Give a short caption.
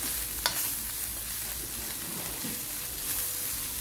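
Saltfish, onion and bell peppers sizzling in oil in a stainless steel pan.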